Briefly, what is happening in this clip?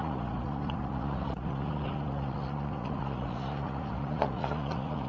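Steady low hum of a small motor.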